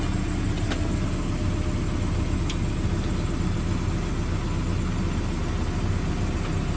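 Steady low rumble with a few faint taps, which fit a quad cane's rubber feet being set down on concrete steps.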